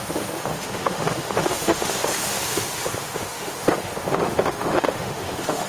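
Wind buffeting the microphone over choppy sea, with water splashing and slapping in many short irregular hits against a small boat's hull.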